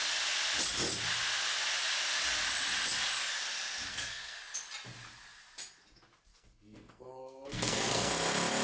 Plumber with jackhammer 3
Plumber with jackhammer breaks through the wall full of tiles
Recorded in the room with zoom H1n
wall, man-at-work, construction, shatter, plumber, Jackhammer, break, demolish, demolition